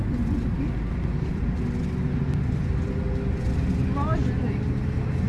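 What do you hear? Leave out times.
Steady low engine rumble and road noise heard from inside a bus moving in city traffic, with passengers' voices faintly in the background.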